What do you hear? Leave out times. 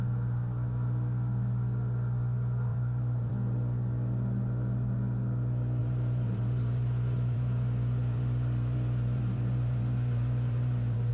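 A small river passenger boat's engine running steadily under way.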